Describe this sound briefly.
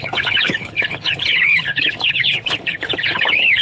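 A flock of chickens feeding at a trough, clucking continuously in a dense, overlapping chatter.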